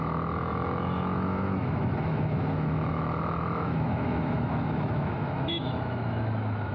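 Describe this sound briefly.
BMW G 310 R single-cylinder motorcycle engine running under way with heavy wind rush.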